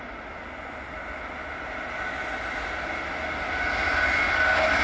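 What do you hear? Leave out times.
Freight train of hopper wagons passing on the main line.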